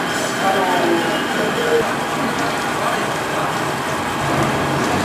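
Steady mechanical noise of processing machinery running, with indistinct voices talking underneath.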